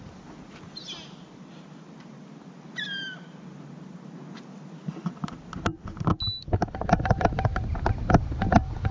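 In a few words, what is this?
gull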